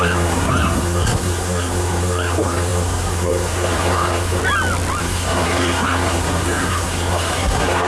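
Waterfowl calling: many short, scattered calls over a steady low hum.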